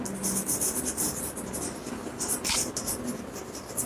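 Chalk writing on a blackboard: faint, short scratching strokes, with one sharper click about two-thirds of the way in.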